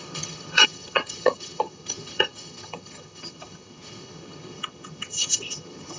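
Baked thumbprint cookies set down one after another on a ceramic plate: a quick series of light clicks and taps in the first two and a half seconds, then a brief soft rustle and one more tap near the end.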